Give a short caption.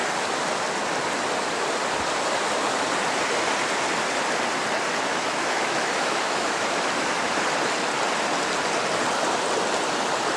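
Stream water rushing steadily, an even, unbroken hiss.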